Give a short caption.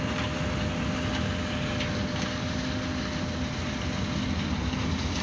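A John Deere S780 combine's diesel engine and threshing machinery running steadily as it harvests corn.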